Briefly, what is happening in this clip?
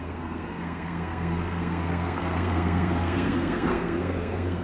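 Diesel engines of Tata trucks running in street traffic.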